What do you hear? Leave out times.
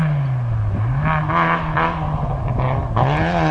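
Rally car engine revving hard on a loose gravel stage. The pitch falls and climbs again several times with throttle lifts and gear changes as the car slides through a corner. Gravel hisses and rattles off the tyres.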